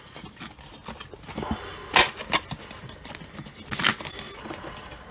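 Hard plastic toy parts clicking and knocking as a bellows noise unit is pressed down into a plastic body shell: a sharp click a little over one and a half seconds in, a softer one just after, and another knock about three and a half seconds in, with faint handling between.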